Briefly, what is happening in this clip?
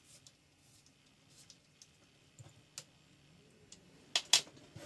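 Scattered clicks and light metallic taps of small rifle parts and tools being handled while a folding stock adapter is fitted. A few sharper knocks stand out.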